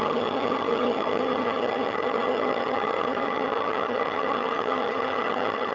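Hand-turned stone quern (chakki) grinding lightly roasted broken rice into flour: a steady, unbroken grinding of the upper millstone turning on the lower one.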